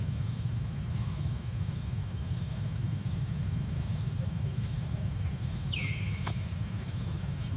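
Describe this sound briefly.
Steady high-pitched drone of insects.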